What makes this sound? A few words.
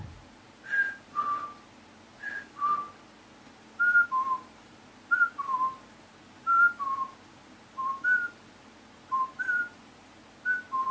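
whistling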